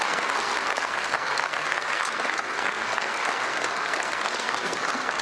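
Audience applauding: a dense, steady clatter of many hands clapping at once, marking the end of a talk.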